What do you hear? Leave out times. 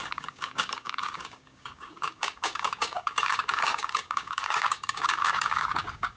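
A hex nut being spun by hand along a long threaded steel rod, with quick, irregular small clicks and rattles of metal on the threads and the plastic saucers.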